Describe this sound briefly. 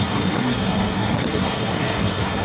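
Crickets trilling in a fast, even pulse over steady background noise.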